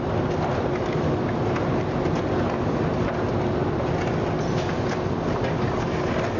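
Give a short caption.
Automated robotic layer depalletizer cell and its conveyors running.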